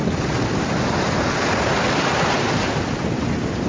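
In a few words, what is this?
rushing noise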